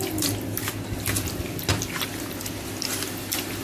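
A hand squishing and rubbing a chilli-and-salt marinade into raw fish pieces in a steel bowl: faint wet squelching, with a few small sharp clicks, the loudest about one and a half seconds in.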